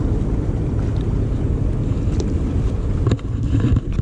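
Wind buffeting an action camera's microphone: a steady low rumble, with a couple of short handling clicks near the end.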